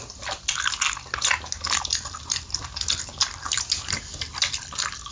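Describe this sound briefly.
Close-miked chewing of Korean fish cake (eomuk) sheets.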